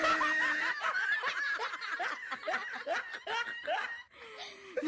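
A young woman laughing hard in a rapid run of high-pitched laughs, breaking off briefly about four seconds in before laughing again.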